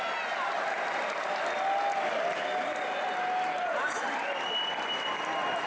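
Concert audience applauding and cheering: a steady wash of clapping with shouting voices over it.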